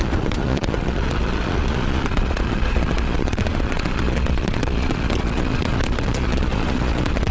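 Heavy wind buffeting on the microphone, loud and crackling, over a Yamaha FZ V3's single-cylinder engine pulling hard at about 100 km/h.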